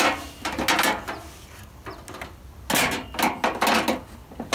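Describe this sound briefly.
Hinged lid of a Coleman camp grill-stove being opened and shut, with latch clicks and a series of short knocks.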